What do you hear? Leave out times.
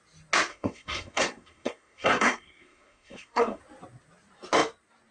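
Hockey stick knocking a small plastic ball out of the air, with the ball bouncing.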